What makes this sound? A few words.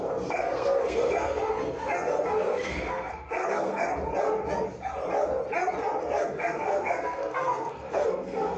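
dogs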